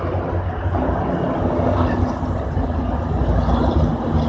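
Brookville BL20GH diesel locomotive approaching at a distance: a steady low engine rumble, its hum growing a little stronger near the end.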